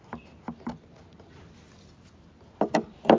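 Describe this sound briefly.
Surfboards being handled: scattered light knocks and taps.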